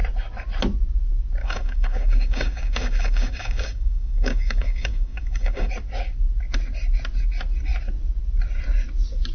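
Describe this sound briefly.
Alcohol pad scrubbing over the keycaps of an HHKB Professional 2 keyboard: scratchy rubbing in short spells.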